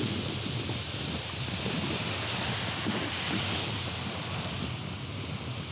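Ocean surf breaking and washing up the beach, a steady hiss that swells for a while mid-way, with wind buffeting the microphone in low gusts.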